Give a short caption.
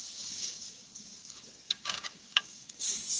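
Dry grain pattering and hissing as it is poured from a plastic bag onto a heap on a plastic sheet, with the bag crinkling. It comes and goes in several bursts of hiss and small clicks.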